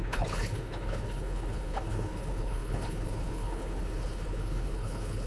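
Tractor engine running steadily, heard from inside the cab, while the hydraulics turn a mounted reversible plough over.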